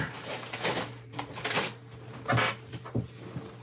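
Rummaging through a pile of knives and other hard objects: a few scattered clicks and knocks as things are moved and set down.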